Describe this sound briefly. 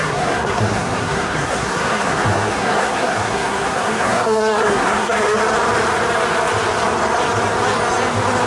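Honeybees buzzing at the entrance of a wooden hive: a steady, continuous hum of many bees flying in and out.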